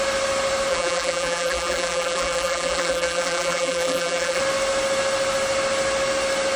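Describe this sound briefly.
Steady electrical hum of the welding setup.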